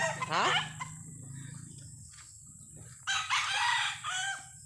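Gamecock roosters crowing: a call in the first second, then a louder, rough crow lasting over a second about three seconds in.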